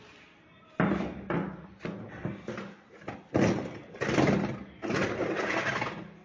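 Irregular knocks, scrapes and rattles of hands working inside the plastic spin tub of a twin-tub washing machine, over a steady low hum.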